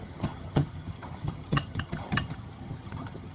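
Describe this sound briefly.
Dough being slapped, folded and pressed by hand on a stainless-steel counter, a run of sharp irregular knocks.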